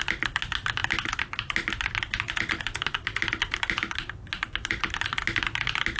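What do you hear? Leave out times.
Fast continuous typing on a Thera75 V2 mechanical keyboard, top-mounted with a carbon-fibre plate, KTT F1 switches, GMK keycaps and PCB and case foam.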